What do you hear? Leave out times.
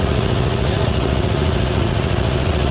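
Bumboat's engine running steadily under way, with the rush of its wake and wind.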